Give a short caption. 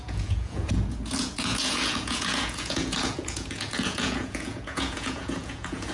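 A cardboard parcel being opened by hand: packing tape cut with a utility knife and torn.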